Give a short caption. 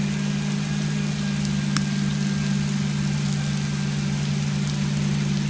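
A motor running steadily with a low drone, over a faint hiss of artificial rain falling from a rain machine.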